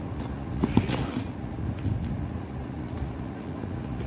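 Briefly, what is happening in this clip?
Scissors snipping and scraping through packing tape on a cardboard parcel.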